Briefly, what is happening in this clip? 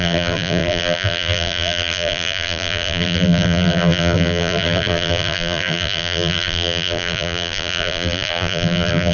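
Scuba diver breathing through a regulator, recorded underwater: four rushes of exhaled bubbles over a steady underwater hiss.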